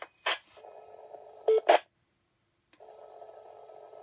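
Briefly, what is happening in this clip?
Audio from a ham radio transceiver's speaker: DTMF touch-tone command codes sent over the SvxLink radio link, in two stretches of steady tones over radio noise, each ending in short louder bursts.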